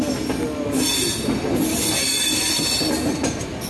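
Passenger train coaches rolling out of a station, heard from on board: a steady rumble of steel wheels on rail, with a high-pitched wheel squeal over it and a few sharp clicks.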